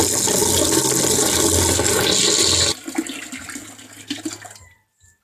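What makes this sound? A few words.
water tap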